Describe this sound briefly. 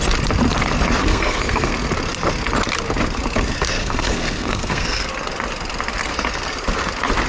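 Full-suspension mountain bike (2021 Giant Reign Advanced Pro 29) riding down a rough dirt trail, heard close up from a chest-mounted camera: continuous tyre noise over dirt, roots and rock, with frequent clattering knocks and rattles from the bike over bumps and wind on the microphone.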